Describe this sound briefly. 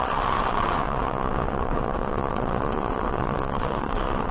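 Car driving at steady speed, engine and tyre noise picked up from inside the cabin by a dashcam's built-in microphone.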